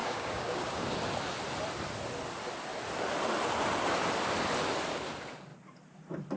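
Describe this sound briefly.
Wind on the microphone and the sea rushing past the hull of a sailing yacht under way, a steady noisy rush.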